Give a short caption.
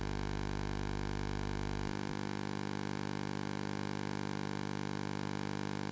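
Steady electrical hum with hiss and no other sound: the noise floor of a silent film track.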